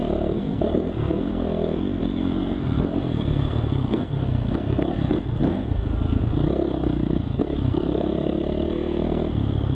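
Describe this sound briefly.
Yamaha YZ450F's 450 cc four-stroke single-cylinder engine running under load, its revs rising and falling again and again.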